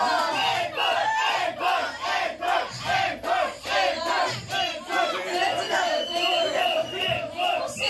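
A woman's voice through a handheld microphone, chanting or shouting short rhythmic calls, a few a second, with crowd voices behind it.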